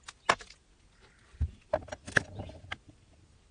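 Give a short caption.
Chef's knife chopping carrots on a bamboo cutting board: irregular sharp knocks of the blade striking the board.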